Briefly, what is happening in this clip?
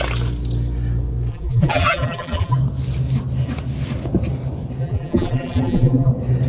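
Steady low electrical hum of basement refrigerators running, with clicks, knocks and quick repeated strokes as shelves and drawers are handled and wiped.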